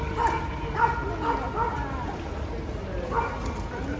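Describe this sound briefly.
An animal's short, pitched yelping calls.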